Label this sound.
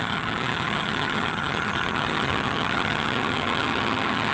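tractor engine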